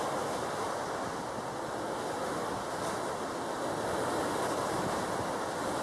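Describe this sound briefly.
Steady wash of the sea with wind buffeting the microphone.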